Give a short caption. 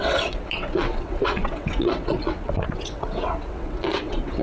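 A person chewing and eating soft seafood pieces, with many small irregular wet mouth clicks and smacks throughout.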